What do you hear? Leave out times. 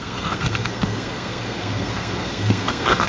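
Stylus scratching and tapping on a tablet screen in short strokes while writing out a problem, over a low steady hum.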